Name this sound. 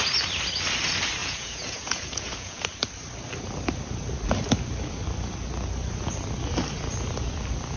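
plastic bag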